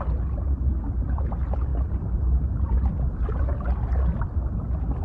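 Underwater sound around a swimming Weddell seal: a steady low rumble of water rushing past, with a few faint, scattered bubbling clicks.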